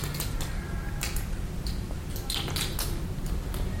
Corniglia - drops in railroad tunnel
water drops sipping from the ceiling of an abandoned railroad tunnel that curves under the village. (binaural)
La Spezia, Italy